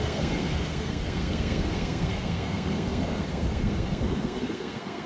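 Airbus A350-900's Rolls-Royce Trent XWB jet engines at taxi idle as the airliner rolls past, a steady rushing noise that eases slightly near the end, mixed with wind on the microphone.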